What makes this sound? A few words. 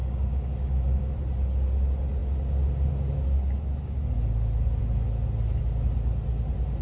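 truck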